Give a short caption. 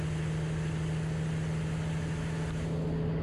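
Freightliner Classic XL semi truck with straight pipes running, its exhaust a loud, steady drone.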